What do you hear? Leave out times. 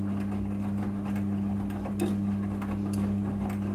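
Midea front-loading washing machine tumbling a load of clothes in the wash cycle: the drum motor gives a steady low hum, with a few short light clicks.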